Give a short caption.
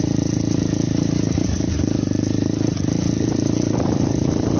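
Honda CRF 250 Rally's 250 cc single-cylinder engine running under load on a rough dirt climb, heard from a phone mounted on the handlebars; the engine note dips and picks up again with the throttle a few times.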